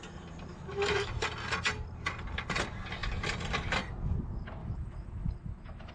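Rocna 25 kg anchor being handled in its stern-rail bracket: a quick run of metal clanks and knocks against the stainless rail and mount lasts about three seconds, followed by a few lighter taps. A low steady rumble runs underneath.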